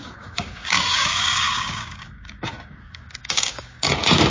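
Metal parts and hand tools clicking and clattering while a Hemi cam phaser is being worked on. About a second in there is a hiss lasting about a second, and the loudest clatter comes near the end.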